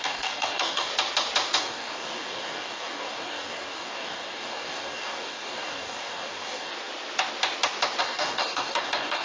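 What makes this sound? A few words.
mallet and chisel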